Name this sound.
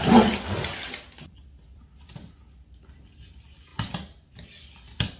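packaging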